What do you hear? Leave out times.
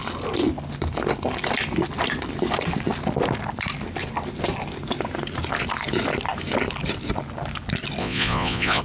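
Close-miked mouth sounds of eating sauce-covered Korean street food: chewing and crunching, with many sharp crunches at irregular intervals.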